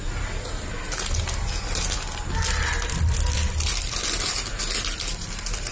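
Thin plastic sheet crinkling in the hands as it is folded to press mashed banana around a ball of coconut filling; a run of light crackles starts about a second in.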